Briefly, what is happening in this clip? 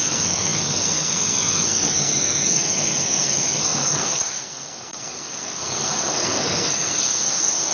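Oxy-fuel heating torch burning with a loud, steady hiss while it heats a spot on a steel bar.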